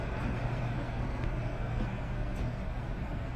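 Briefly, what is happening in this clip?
ST44 (M62-type) diesel freight locomotive's two-stroke V12 engine running with a deep steady hum as it pushes a rake of hopper wagons, slowly fading as it moves away. A few faint clicks.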